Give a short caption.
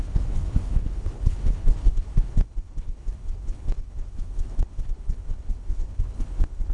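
Oil-paint brush dabbing against a stretched canvas on an easel.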